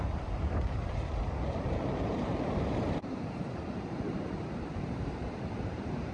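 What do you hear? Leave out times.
Ocean surf washing up a flat beach, a steady rushing hiss, with wind rumbling on the microphone.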